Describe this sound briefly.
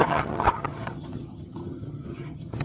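Dry mud dirt crunching and crumbling as hands squeeze the lumps to powder.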